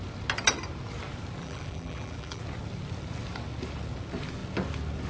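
Chicken, peanuts and onion sizzling steadily in a nonstick frying pan as they are stirred with a silicone spatula, with a few sharp knocks of utensils against the pan, the loudest just under half a second in and another near the end.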